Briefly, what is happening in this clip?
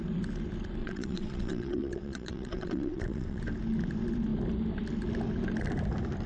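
Mountain bike rolling along a dirt singletrack, heard from a handlebar-mounted camera: a steady rolling noise from the knobby tyres, with frequent clicks and rattles as the bike jolts over bumps.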